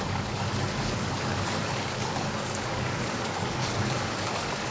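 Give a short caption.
Heavy rain falling steadily, a dense even hiss with the patter of countless drops hitting the ground.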